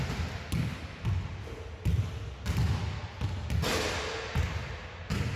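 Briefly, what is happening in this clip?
Basketballs bouncing on an indoor court in a large sports hall, with many irregular thuds.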